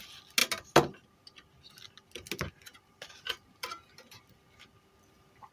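Car stereo's sheet-metal chassis and circuit board being handled: a short scraping rustle, then scattered sharp clicks and knocks that grow fainter toward the end.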